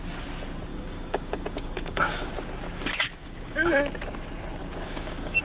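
Car cabin with a steady low engine hum at a crawl, broken by two brief murmured voice sounds, a sharp click about three seconds in, and three quick high beeps near the end.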